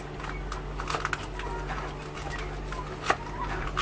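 Knife cutting vegetables on a board: a run of light knocks and clicks, the sharpest about three seconds in. A steady low hum and a few short chirps sound underneath.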